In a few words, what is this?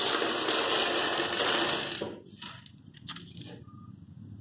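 building blocks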